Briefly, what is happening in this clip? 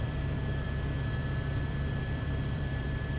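Helicopter engine and rotor noise: a loud, steady drone with a few constant whining tones above it.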